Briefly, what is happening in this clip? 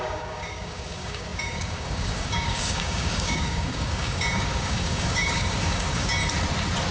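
Diesel freight locomotive air horn and passing train.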